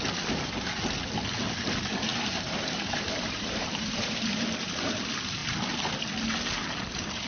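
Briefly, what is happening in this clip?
Water running from a hose and splashing into a muddy puddle around a PVC bore pipe during hand boring, a steady trickling wash.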